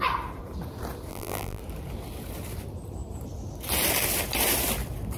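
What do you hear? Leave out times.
Rustling and crackling of snowdrop foliage and leaf litter as clumps of snowdrops are handled and pulled apart.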